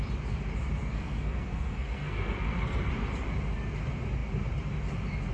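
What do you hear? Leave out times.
Inside a moving passenger train: the steady hum and rumble of the train running along the track.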